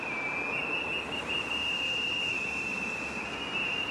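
Protest whistles blown together by strikers, making one shrill, unbroken high tone that wavers slightly in pitch over a wash of street noise.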